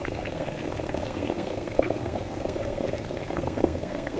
stream finland4
A small stream in the woods of Finland.
field-recording, stream, nature, water, river, ambient